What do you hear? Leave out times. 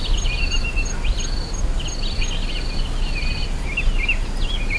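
African bush ambience: insects chirring in even, rapid pulses that pause briefly a few times, with a fainter, higher insect ticking steadily. Several birds give scattered chirps and short sweeping whistles over them.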